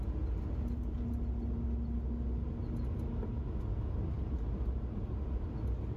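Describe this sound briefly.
Steady, loud low rumble of an airliner's cabin on the move, with faint light rattles over it.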